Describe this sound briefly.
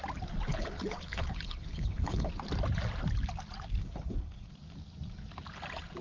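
Water splashing and sloshing around a kayak as a person in the water grabs at its side, with irregular knocks and bumps against the hull.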